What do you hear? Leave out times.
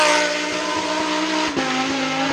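Hillclimb race car engine at high revs, growing loud as it approaches and passes.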